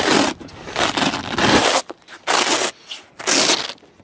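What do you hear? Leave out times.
Velcro hook-and-loop fastener on a U-Box container's fabric door cover being ripped apart in a series of short tears, about seven in a row.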